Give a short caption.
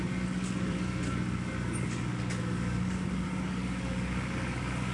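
A motor engine running steadily at idle.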